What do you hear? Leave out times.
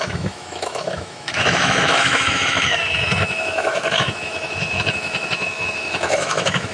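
Electric hand mixer running at medium speed, its motor giving a steady whine as the beaters whip cake batter in a glass bowl, with irregular clicks and scrapes of the beaters against the glass.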